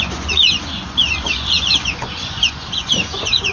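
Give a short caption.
A brood of baby chicks peeping without pause.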